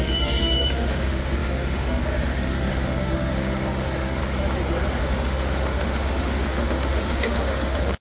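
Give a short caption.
Crowd of people talking indistinctly in an open plaza, over a steady low rumble and hum.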